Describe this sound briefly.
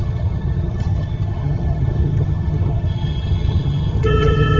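Inside a moving taxi: steady low engine and road rumble, with car horns sounding.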